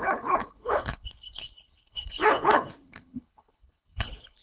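A dog barking in bursts: a quick run of barks at the start, more about two seconds in, and again near the end.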